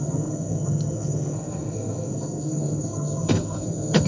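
A steady low drone with a constant thin high hiss above it. Two sharp knocks come near the end, the second the louder.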